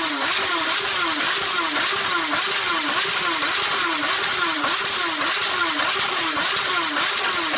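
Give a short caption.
Motorcycle engine revved in repeated throttle blips, each rev falling away before the next.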